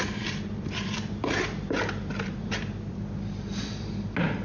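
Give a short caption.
Wooden and metal spoons scraping and tapping a thick pudding mixture against mixing bowls.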